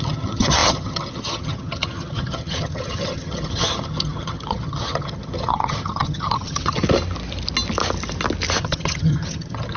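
A dog crunching and chewing dry kibble from a stainless steel bowl: irregular crunches all through, with a few louder ones about a second in and about seven seconds in.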